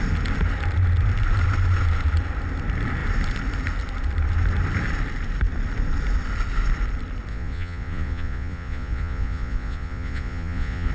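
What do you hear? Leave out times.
Skis sliding and scraping over snow, with wind rumbling on the microphone. A few sharp clicks stand out.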